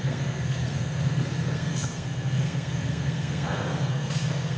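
A steady low rumble with a hiss over it, starting abruptly and running on unchanged, like a sound cue played over a stage blackout. A few faint clicks sound over it.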